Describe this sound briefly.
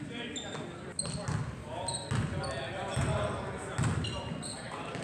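A basketball being dribbled on a hardwood gym floor during a game, under the voices of players and spectators, echoing in a large gym.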